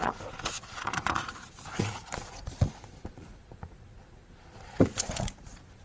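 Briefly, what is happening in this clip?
A hardcover picture book being handled: paper rustling as the pages are turned, a sharp knock.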